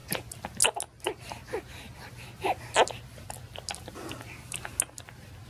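Young baby sucking on a pacifier: soft, irregular sucking clicks and mouth smacks.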